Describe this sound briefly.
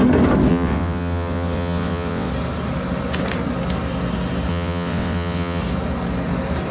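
Case CX210D excavator's diesel engine and hydraulics running steadily.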